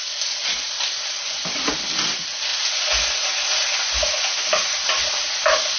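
Vegetables and onion sizzling in a hot frying pan as they are stirred, the utensil scraping and knocking against the pan, more often in the second half.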